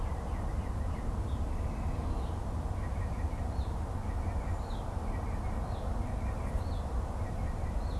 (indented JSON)
{
  "title": "Massage Treatment Room",
  "date": "2010-05-01 06:00:00",
  "description": "Birds and other peaceful nature sounds heard through the window at 6 am.",
  "latitude": "26.57",
  "longitude": "-80.09",
  "altitude": "3",
  "timezone": "America/New_York"
}